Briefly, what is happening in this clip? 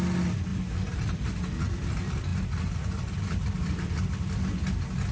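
Drag race car's engine running at idle, heard from inside the car.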